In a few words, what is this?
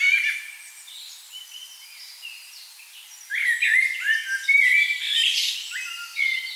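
bird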